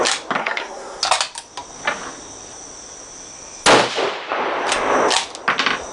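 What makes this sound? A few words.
rifle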